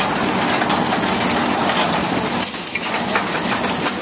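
Machinery running steadily with a fast, even clatter.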